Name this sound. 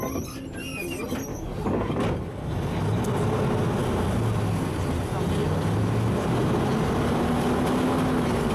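bus engine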